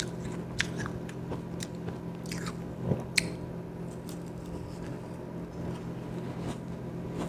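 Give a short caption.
Close-up crunching and chewing of powdery ice: many small crisp crackles as the soft frost is bitten and chewed.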